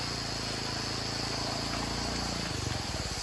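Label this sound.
motorcycle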